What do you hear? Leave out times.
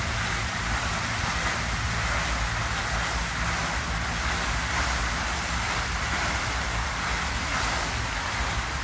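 Pond fountain jet spraying water up and splashing back onto the pond surface: a steady hiss of falling water.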